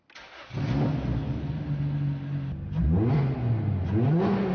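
Car engine revving: it runs steadily for about two seconds, then revs up and falls back in pitch two or three times.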